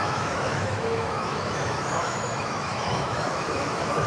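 Several electric RC off-road buggies racing: high motor whines rising and falling over a steady rush of tyres on the hall floor.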